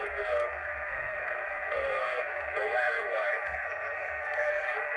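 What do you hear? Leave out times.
Single-sideband voices on the 20-metre band at 14.313 MHz, heard through a Yaesu FT-857 transceiver's speaker as thin, narrow-band radio speech.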